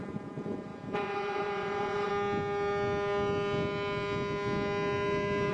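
A ship's horn sounds one long, steady blast starting about a second in, over wind on the microphone and the rush of water.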